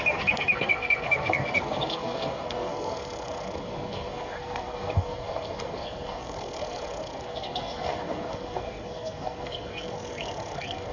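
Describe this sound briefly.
Wild birds calling in several bursts of rapid chattering notes, over a steady faint hum.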